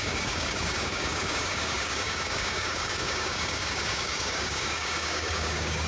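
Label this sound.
truck engine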